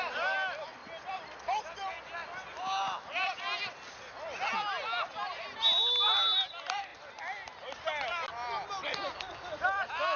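Several men shouting and calling out on a football field. About five and a half seconds in, a referee's whistle blows once, a single steady high note lasting just under a second, which ends the play.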